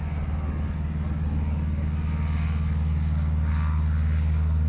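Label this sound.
aircraft engine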